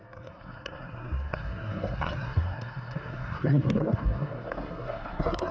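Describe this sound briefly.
Pool water splashing and sloshing against a half-submerged action camera.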